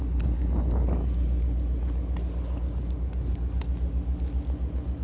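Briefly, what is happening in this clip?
Steady low machinery rumble with a constant low hum underneath, swelling and easing a little but never stopping.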